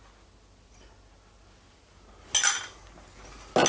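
A metal spoon clinks twice against a dish, about two and a half seconds in and again a second later, each strike ringing briefly; the second is the louder.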